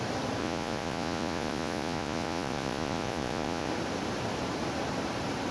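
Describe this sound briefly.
Small waterfall pouring over a rock ledge into a pool: a steady, even rush of falling water with no change.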